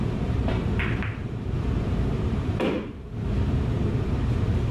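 A pool shot: short clicks of the cue tip and balls about half a second in, then a single louder ball clack about two and a half seconds in, over a steady room hum.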